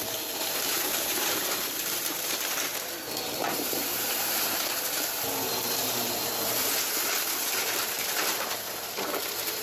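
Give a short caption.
Upright vacuum cleaner running over a rug, its floor head sucking up glitter, sequins and grit that crackle and rattle up through it in many sharp little clicks.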